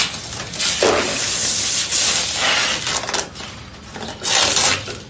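Protective plastic film being peeled off a glossy Filon fiberglass panel: a long tearing rustle for about three seconds, then a shorter, louder one about four and a half seconds in.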